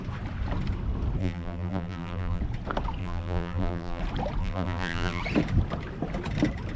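Water lapping against a kayak's hull, with scattered light knocks and some wind on the microphone.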